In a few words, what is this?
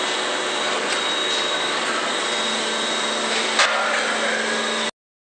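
factory machinery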